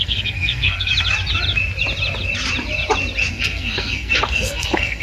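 A group of ducklings peeping in quick, high chirps, several a second, with a steadier high note joining about half a second in. A few faint knocks sound among the peeps.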